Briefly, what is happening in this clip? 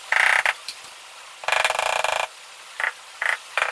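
A large floor tile being worked into its mortar bed.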